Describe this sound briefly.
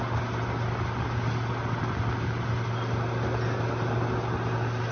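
Marq 1.5-ton window air conditioner running: a steady low hum with the even rush of its fan blowing air.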